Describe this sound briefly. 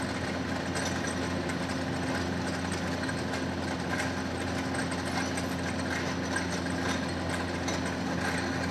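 Pillar drill running with a steady hum.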